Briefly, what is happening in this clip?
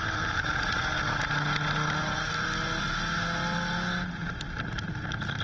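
Dirt-track race car's engine heard from inside the cockpit at racing speed.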